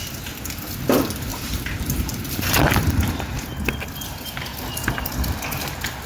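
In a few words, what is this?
outdoor ambience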